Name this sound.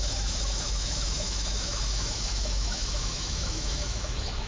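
cicada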